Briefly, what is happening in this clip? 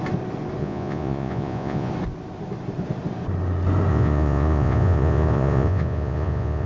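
Lorry engine and road noise heard from inside the cab while driving.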